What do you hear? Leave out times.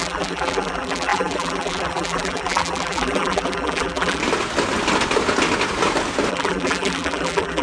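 Rain falling.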